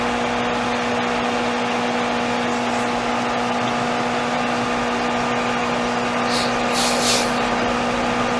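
Steady electrical hum over even background hiss, with two short soft hissy sounds about six and a half seconds in.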